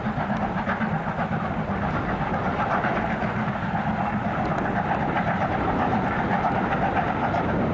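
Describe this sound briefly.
LMS Stanier Black Five 4-6-0 No. 45231 Sherwood Forester working a passenger train past at a distance. Its exhaust and the rumble of the train are mixed with heavy wind noise on the microphone.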